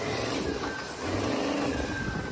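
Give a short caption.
Truck driving on a snowy dirt trail: engine running and tyre noise, growing louder and easing off several times.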